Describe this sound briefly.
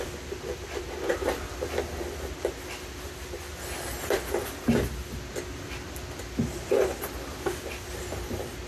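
Hand-stitching a leather boot welt with a stitching awl.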